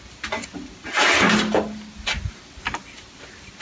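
Clicks and knocks of hands handling and adjusting the plastic grinder head of an electric bench-mount chainsaw sharpener, with a louder brief rush of noise and a short low hum about a second in and a sharp knock near the end.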